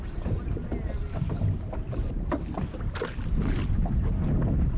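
Wind buffeting the microphone over water slapping against a small fishing boat's hull, with scattered light knocks and a short hissing rush about three seconds in.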